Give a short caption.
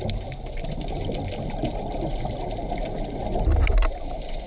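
Scuba diver's exhaled regulator bubbles gurgling and rushing, heard underwater.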